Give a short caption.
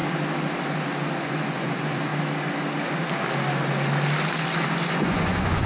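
A vehicle's engine running steadily at low speed.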